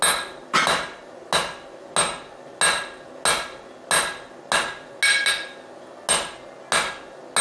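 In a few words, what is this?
hammer on anvil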